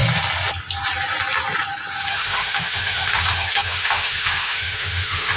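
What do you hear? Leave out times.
Chakli dough rings deep-frying in hot oil in a pan: a steady sizzle with many fine crackles, starting as the rings are lowered in.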